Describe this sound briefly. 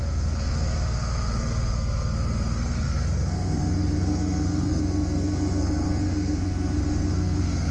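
Procharger-supercharged 572 big-block V8 in a 2004 Checkmate Convincor 300 running at part throttle as the boat slows from about 57 to under 40 mph.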